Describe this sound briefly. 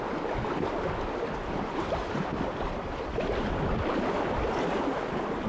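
Steady rush of river water with wind buffeting the action camera's microphone, broken by a few brief knocks.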